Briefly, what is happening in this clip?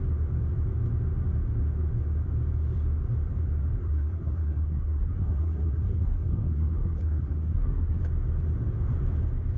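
Audi car being driven at a steady pace: a steady low rumble of engine and road noise.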